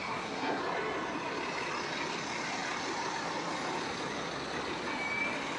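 Busy city street ambience: road traffic running past with a steady wash of engine and tyre noise. Two short high beeps sound, one just after the start and one about five seconds in.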